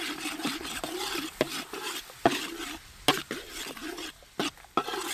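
A metal spatula scrapes and stirs chopped garlic through sizzling sugar in a hot wok, frying them together until fragrant. The sizzle dies down about three seconds in, leaving a few sharp clinks of the spatula against the wok.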